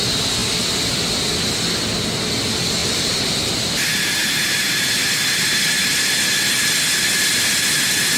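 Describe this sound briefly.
Fighter jet engines in a run of short clips with abrupt changes between them.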